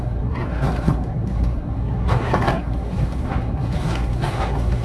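Packs of small raisin boxes being handled and set down on a table: a few soft rustles and light knocks over a low steady room hum.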